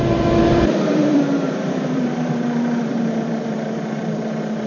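Fan of a Mosquito Magnet Patriot Plus trap running with a steady hum. About a second in, the hum slides lower in pitch over a few seconds, as the fan slows during the trap's startup cycle.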